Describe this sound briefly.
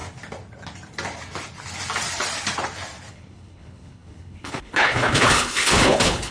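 Cats scuffling and batting a small cardboard box across a tile floor, with light scrapes and knocks.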